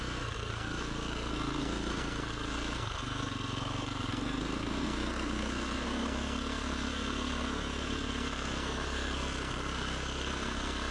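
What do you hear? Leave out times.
Dirt bike engine running at fairly steady, low revs, its pitch dipping and rising slightly now and then.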